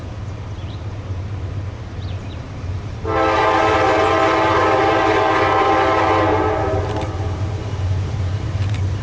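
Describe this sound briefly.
Norfolk Southern diesel freight locomotives approaching, their engines rumbling louder as they near. The lead unit sounds its multi-chime air horn in a long, long, short pattern: the opening of the grade-crossing signal.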